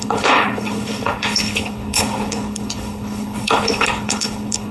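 Objects being handled and set down on a tabletop: a loud knock about half a second in, scattered small clicks, and a quick run of knocks and clinks around four seconds in, over a faint steady hum.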